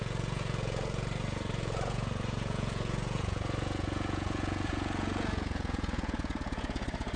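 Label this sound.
rotavator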